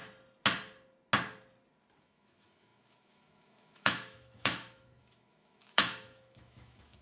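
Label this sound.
blacksmith hammer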